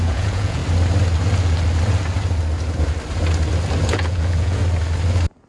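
Rain squall on a sailboat: wind buffeting the microphone with a heavy low rumble over a steady hiss of driving rain, with a few sharp taps. It cuts off suddenly near the end.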